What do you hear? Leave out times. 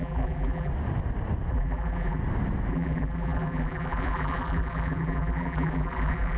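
Wind rushing over the microphone of a bicycle-mounted camera while riding downhill, a steady loud rumble.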